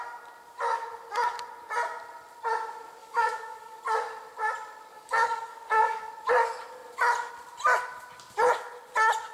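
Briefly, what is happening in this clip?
Russian Piebald Hound giving tongue on a hare's trail.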